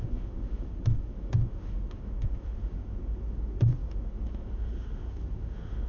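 Computer keyboard keystrokes: a handful of irregular clicks, three of them louder, over a steady low hum.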